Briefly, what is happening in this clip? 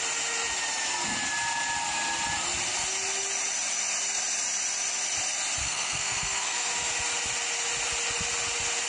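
Magnetic-base drill running an annular cutter into steel plate under hand feed: a steady motor whine over continuous cutting noise, the pitch sagging now and then as the cutter bites.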